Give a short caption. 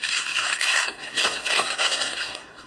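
Wrapper of a Bowman Jumbo baseball card pack being torn open and crinkled.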